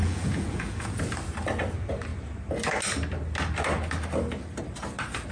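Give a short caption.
Scattered light clicks and knocks as a power brake booster with its master cylinder is shifted and wiggled against the car's firewall to line up its mounting studs.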